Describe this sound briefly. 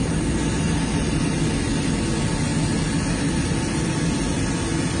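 Steady whir and hiss of a fiber laser marking machine running as it frosts a glass mirror, an even noise with a faint hum and no breaks.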